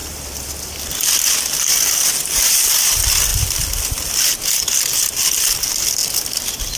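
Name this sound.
rustling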